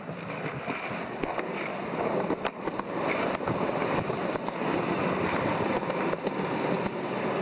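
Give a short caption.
Skateboard wheels rolling on concrete, a continuous rough rumble.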